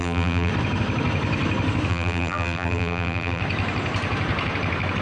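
Kawasaki Barako 175's single-cylinder four-stroke engine idling steadily after a top overhaul with new piston rings and lapped valves. It runs quietly and evenly, with no rattle.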